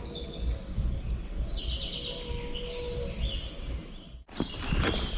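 Birds singing faintly in the woods over a quiet outdoor background. Near the end it cuts to a run of footsteps on a gravel track.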